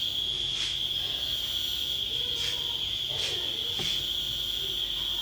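A steady, unbroken high-pitched insect trill, of the cricket kind, with a few faint ticks over it.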